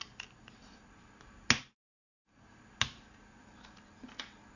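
3D-printed PLA doll parts clicking as a leg is pressed onto its friction pin at the hip: a few light clicks, then one sharp snap a little under two seconds in, another click about three seconds in and a couple of lighter clicks near the end.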